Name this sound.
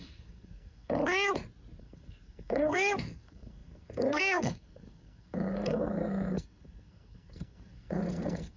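cat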